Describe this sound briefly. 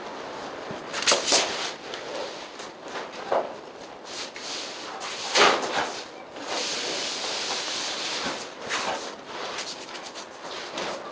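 Vinyl sheet flooring being worked by hand: rustling and scraping of the sheet while a utility knife trims it along the wall, with shuffling and footsteps on the floor. A few sharper snaps or knocks stand out, three of them loudest.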